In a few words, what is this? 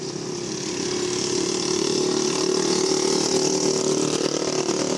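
motorcycle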